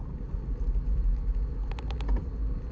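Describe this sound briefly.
Wind buffeting the microphone of a camera on a moving bicycle, a steady low rumble mixed with tyre and road noise.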